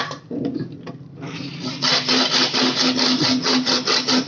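A hand tool rasping on pipe in quick, even strokes, about five a second, starting about two seconds in after a few scattered knocks and scrapes.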